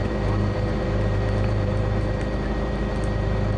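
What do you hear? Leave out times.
Steady hum of idling vehicle engines.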